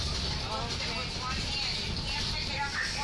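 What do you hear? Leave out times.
Several people talking and chattering over the steady low rumble of a vehicle.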